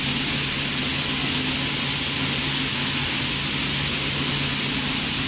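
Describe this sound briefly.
Steady fan-like hiss over a low machine hum, unchanging throughout.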